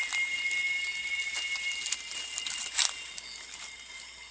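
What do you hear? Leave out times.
Forest insects droning in two steady high tones.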